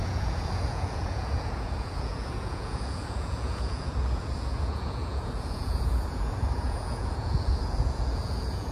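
Outdoor ambience: uneven low wind rumble on the microphone over a steady faint hiss.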